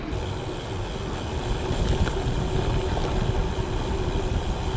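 Gravel bike tyres rolling on a gravel track, with wind buffeting the handlebar-mounted microphone: a steady rumbling hiss.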